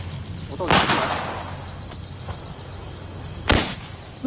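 Handheld firework tube, a Roman candle type, firing two sharp bangs: one about a second in and one near the end. Insects chirp steadily in the background, and a voice exclaims at the very end.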